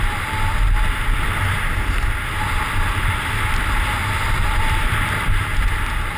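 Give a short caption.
Steady hiss of skis gliding fast over groomed snow on a downhill run, with wind rumbling on the microphone.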